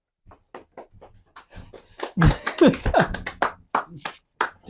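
Scattered short taps and slaps from people moving, with a brief voiced exclamation falling in pitch about two and a half seconds in.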